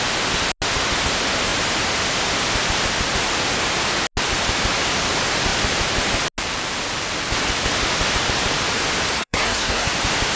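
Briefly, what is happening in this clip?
Steady hiss of static from an Airspy HF+ receiver demodulating wideband FM on empty channels between about 67 and 74 MHz, with no station present.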